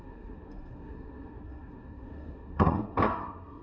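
Two sharp knocks of kitchenware against the slow cooker's ceramic crock, about half a second apart, the second leaving a brief ringing tone.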